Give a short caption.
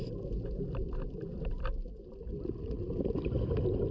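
Muffled underwater sound as heard through a dive camera: a steady low rumble.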